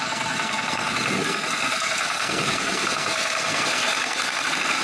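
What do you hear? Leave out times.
Kubota RT120 single-cylinder diesel engine on a walk-behind two-wheel tractor running steadily under load as it pulls a straw rake through rice stubble.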